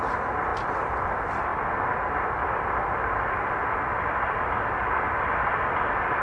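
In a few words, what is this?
noise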